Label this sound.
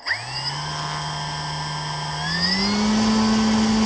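electric motor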